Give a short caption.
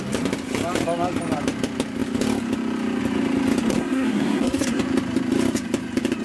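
Trials motorcycle engine revving up and down in repeated short blips, with sharp knocks and clatter as the bike is worked over rocks.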